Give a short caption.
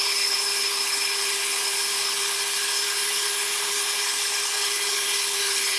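Compact router spindle on an MPCNC running with a steady, unchanging whine as its bit mills a pocket in hardwood, with the hiss of cutting under it.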